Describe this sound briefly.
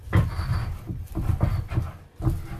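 Stone pestle grinding and pounding chives into a pesto paste in a stone mortar: a low grinding rumble with repeated knocks of stone on stone, ending in a quick run of sharp knocks.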